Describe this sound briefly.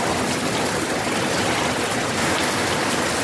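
Heavy tropical-storm rain pouring steadily, an even hiss with gentle swells.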